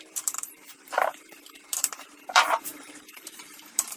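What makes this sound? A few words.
clicking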